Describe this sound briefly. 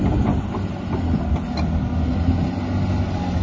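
Six-cylinder diesel engine of a Komatsu PC290LC-10 excavator idling steadily.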